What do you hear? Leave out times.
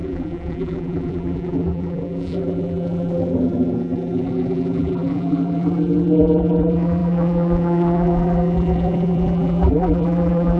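Kawasaki ZX25R's 250 cc inline-four engine accelerating.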